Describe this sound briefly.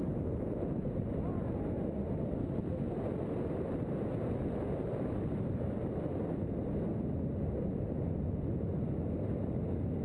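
Wind rushing over a handheld action camera's microphone in flight on a tandem paraglider: a loud, steady low rumble that never lets up.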